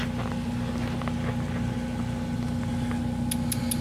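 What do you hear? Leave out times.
Kitten purring steadily, a low rhythmic rumble, with a steady hum beneath it.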